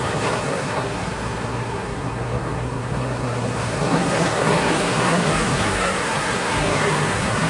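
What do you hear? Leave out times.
Land Rover Defender engine running steadily as the vehicle wades through a river towing a trailer, with water rushing and splashing around its wheels.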